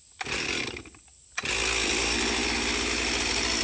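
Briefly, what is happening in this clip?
Chainsaw pull-started.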